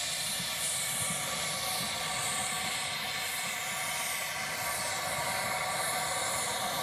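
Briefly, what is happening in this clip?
Small steam tank locomotive hissing steadily as it moves slowly with its train, over a low rumble of the carriages rolling on the track.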